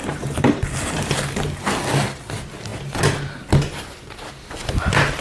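Sticky slime being stretched and worked by hand on a plastic tabletop: soft handling noises and about half a dozen sharp taps and slaps, with a short quiet spell near the end.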